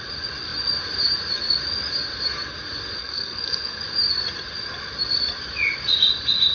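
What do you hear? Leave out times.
Insects, crickets or similar, trilling steadily in the background of the recording.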